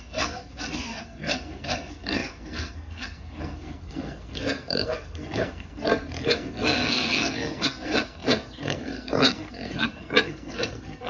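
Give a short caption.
A group of young pigs grunting and snuffling.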